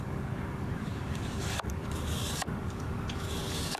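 Chef's knife slicing through raw potatoes on a wooden cutting board, with crisp cutting sounds and a few sharp taps of the blade on the board. A steady low rumble runs underneath.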